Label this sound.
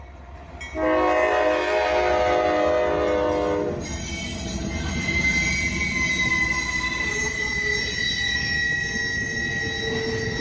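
freight train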